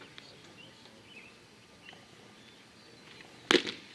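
Birds chirping faintly in the background over quiet outdoor ambience, with one sharp smack near the end.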